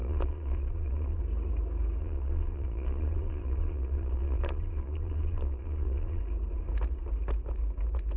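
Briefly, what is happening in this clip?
Wind buffeting the microphone of a GoPro on a moving bicycle, a heavy steady rumble, with tyre and road noise and sharp rattling clicks from bumps.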